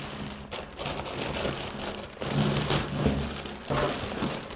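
Packaging rustling and crinkling in hand, with a few light knocks, as the hose is taken out of its wrapping.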